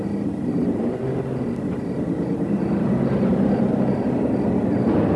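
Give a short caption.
A car driving off with its engine running, over a steady low rumble of traffic.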